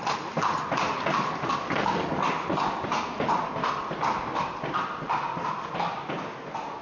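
Horse's hooves clip-clopping on the stone floor of a narrow sandstone gorge as a horse-drawn carriage passes, about three strikes a second. The hoofbeats echo off the rock walls and fade in the second half as the carriage moves away.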